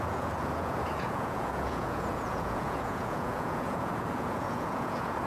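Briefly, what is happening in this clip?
Steady outdoor background noise, with faint, short, high bird chirps scattered throughout.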